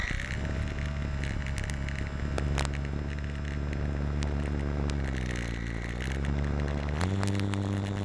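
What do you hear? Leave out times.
Rustling and a few sharp knocks as the model plane is handled.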